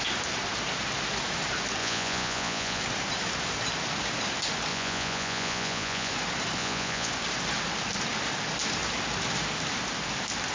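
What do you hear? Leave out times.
Steady rain: an even hiss with scattered sharp drop ticks on top.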